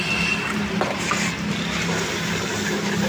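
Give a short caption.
Steady low hum.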